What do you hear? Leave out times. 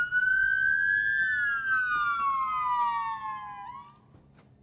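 Police-style siren wailing in slow sweeps.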